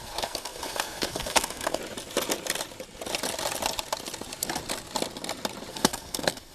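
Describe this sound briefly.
Homemade pedal-powered trike snow plow with a 4-inch ABS pipe blade pushing snow: a continuous crunching and scraping of snow against the blade as it rolls along, with scattered clicks and knocks.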